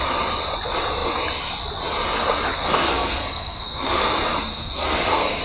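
Close breathing of a wader in deep water, soft swells about every second and a half, over a steady high insect drone. The sound cuts out abruptly near the end.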